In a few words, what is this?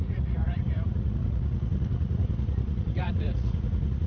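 buggy engine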